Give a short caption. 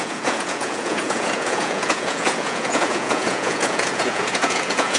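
A passenger train passing close by, its coach wheels clattering over rail joints in a rapid repeating rhythm.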